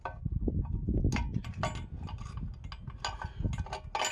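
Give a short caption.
A hand tool clinking and scraping against the steel springs and retainer clips of the parking-brake shoes on a rear brake backing plate: a run of irregular metallic clicks.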